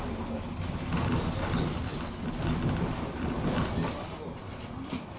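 Tram running along street track, heard from inside the car: a steady rumble of wheels on the rails with a low hum and a few sharp clicks over the track.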